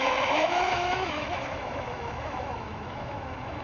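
Vortex 24 RC speedboat's motor whining at high speed, its pitch rising and falling with the throttle over the hiss of the hull on the water. The whine grows fainter after about a second as the boat moves away.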